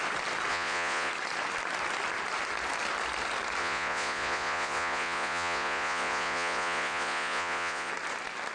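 Audience applauding, a dense steady clapping that fades away over the last couple of seconds.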